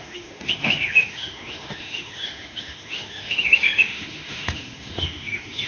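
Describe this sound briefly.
Small birds chirping in quick, repeated twittering calls, with a few faint short knocks among them.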